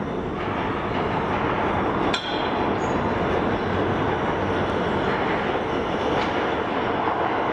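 An R160A subway train approaches through the tunnel into the station, with the steady noise of its wheels running on the rails. A single sharp clank comes about two and a half seconds in.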